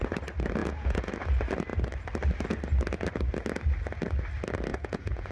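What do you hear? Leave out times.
Fireworks crackling and popping in a dense, rapid barrage over a steady low rumble.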